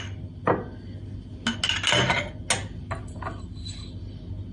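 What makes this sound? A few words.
spoon and bowl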